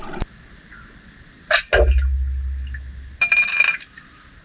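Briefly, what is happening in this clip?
Underwater in a swimming pool.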